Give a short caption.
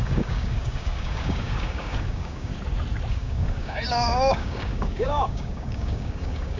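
Wind buffeting the microphone on an open boat at sea: a steady low rumble, with a few short knocks along the way.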